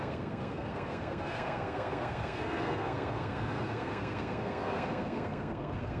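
Airbus A320 airliner's jet engines running in a steady, loud roar as it speeds down a wet runway, spray streaming behind it.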